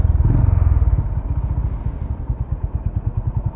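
Honda CB350RS's single-cylinder engine dropping in revs and settling into idle, its exhaust thumping in a slow, even beat. There is a brief click near the end.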